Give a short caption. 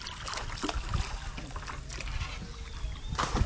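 Trapped fish leaping and splashing at the water surface in quick, irregular splashes, with wind rumbling on the microphone.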